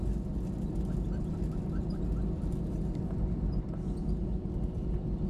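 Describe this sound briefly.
Steady engine drone and airflow noise inside the cabin of an Airbus A321 airliner, with a constant low hum.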